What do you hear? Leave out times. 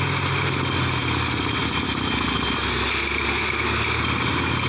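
Borewell drilling rig at work: a heavy engine runs steadily under load over a broad hiss of air and drilling noise.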